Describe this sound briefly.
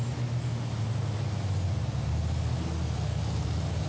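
Off-road rock crawler engines idling and revving in short bursts as they crawl over rough ground, the engine pitch rising and falling again and again.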